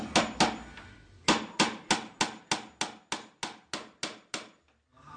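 Hammer blows on a wooden beam overhead: three quick strikes, a short pause, then an even run of about eleven strikes at roughly three a second, growing slightly weaker toward the end.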